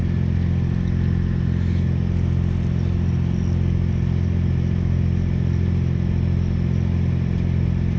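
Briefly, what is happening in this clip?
A concrete boom pump truck's diesel engine running at a steady speed, giving a loud, unchanging low drone.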